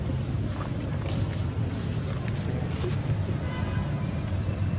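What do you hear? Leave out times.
Steady low rumble with a hiss of outdoor background noise, unchanging throughout.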